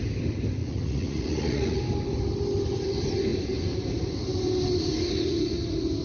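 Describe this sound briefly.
Berlin S-Bahn class 480 electric train pulling into a station.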